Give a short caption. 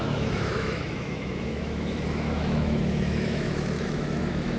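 Road traffic.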